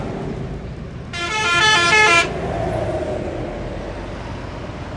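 Truck air horn sounding once for about a second, a loud blast of several tones that changes pitch in quick steps, over the steady low rumble of a truck's engine.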